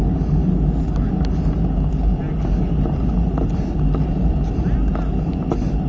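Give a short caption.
Steady low rumble of wind on the microphone and tyre noise from a bicycle riding along a road, picked up by an action camera mounted on the bike.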